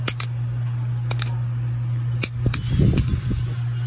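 Small plastic chess pieces clicking as they are handled, a series of sharp separate clicks with a brief clatter about three seconds in, over a steady low hum.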